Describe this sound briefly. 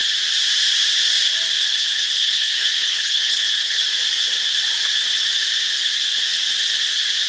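Insects in the forest keep up a steady, unbroken, high-pitched drone.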